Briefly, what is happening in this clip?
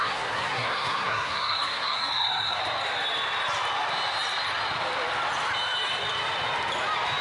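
Busy indoor sports hall din: many voices talking and calling at once, with volleyballs being struck and bouncing on the hard court floor at scattered moments, echoing in the large room.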